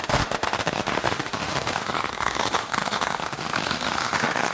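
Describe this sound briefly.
A string of firecrackers going off in a rapid, continuous crackle of many sharp pops.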